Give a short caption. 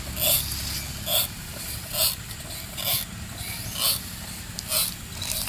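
Backpack (knapsack) sprayer being pumped by its hand lever.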